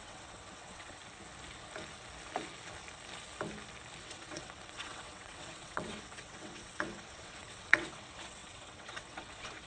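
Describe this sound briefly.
Onion-tomato masala with freshly added ground spices sizzling steadily as it fries in a metal kadai.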